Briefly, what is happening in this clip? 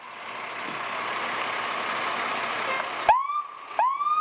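Dennis Sabre fire engine's siren sounding in bursts over steady engine noise.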